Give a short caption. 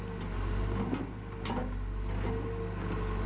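John Deere 410G backhoe loader's four-cylinder diesel engine running, its note rising and falling as the loader bucket and backhoe arm are worked. Several loud clunks break through.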